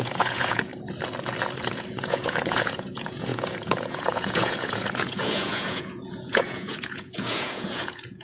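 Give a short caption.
Hands crushing and crumbling soaked lumps of cement in a tub of water: sloshing and splashing mixed with the gritty crumble of breaking chunks.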